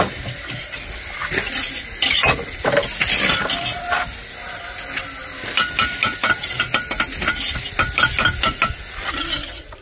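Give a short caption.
Metal hand tool scraping and clinking against a hard surface, with irregular bursts of quick taps.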